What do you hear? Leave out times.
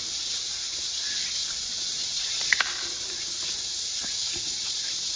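Close-up eating: soft chewing and mouth sounds with a few sharp clicks, over a steady high hiss that grows slightly louder.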